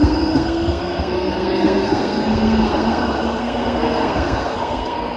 Soundscapes > Urban
ratikka11 copy
tram, vehicle